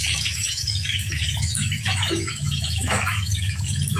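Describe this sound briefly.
Chicken pieces deep-frying in hot oil in an aluminium wok, the oil sizzling and crackling, with metal tongs scraping and knocking against the pan as the pieces are turned. A steady low hum runs underneath.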